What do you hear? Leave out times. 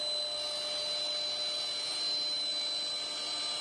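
Multi-head CNC router's spindles running at high speed and cutting a carved door-panel pattern into a wooden board. The cutting noise is steady and loud.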